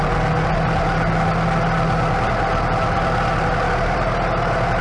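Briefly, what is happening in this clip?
Compact tractor engine running, heard from the driver's seat.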